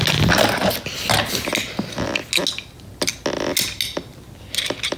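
Beyblade spinning tops and parts being handled: a rapid ratcheting rattle fades out in the first half-second, then scattered sharp clicks and clacks of small plastic and metal pieces.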